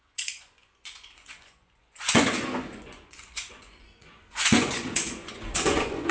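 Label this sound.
spinning top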